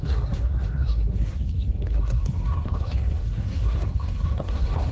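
Light, scattered taps as sliced aromatics and chopped green onion are dropped by hand into a plastic tub of duck egg yolks, over a steady low outdoor rumble. A few brief, faint high calls of animals sound in the background.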